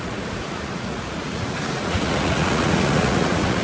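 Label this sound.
ocean waves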